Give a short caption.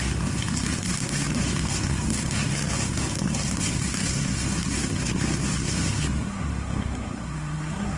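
Flux-core wire-feed arc welding.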